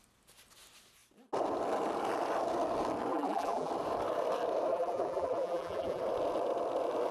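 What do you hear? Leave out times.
Soft rustling of a nylon backpack being rummaged through.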